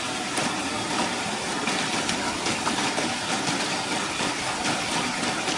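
Rushing river water: a steady, even noise, with a few faint clicks over it.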